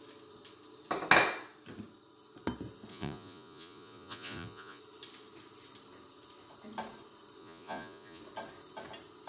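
Kitchen clatter: scattered clinks and knocks of utensils, dishes and a cooking pot, the loudest about a second in, over a faint steady hum.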